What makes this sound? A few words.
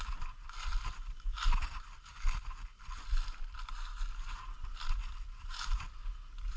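footsteps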